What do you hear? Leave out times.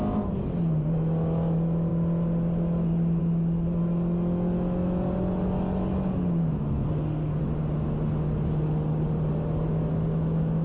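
Modified Peugeot 106 Quicksilver's four-cylinder engine, heard from inside the cabin under hard driving.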